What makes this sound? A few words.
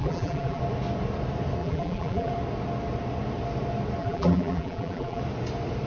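machine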